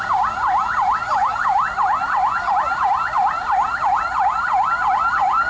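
Police vehicle siren wailing in a fast yelp, its pitch sweeping up and down about five times a second.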